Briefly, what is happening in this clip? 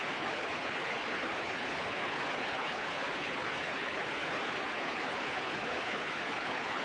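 Heavy rain pouring steadily during a thunderstorm.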